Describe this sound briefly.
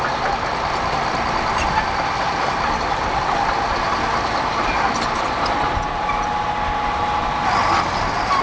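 Crawler bulldozer's diesel engine running steadily under load, with repeated metallic clanking from its steel tracks as it pushes and spreads dirt.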